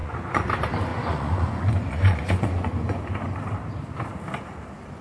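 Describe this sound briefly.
Street traffic.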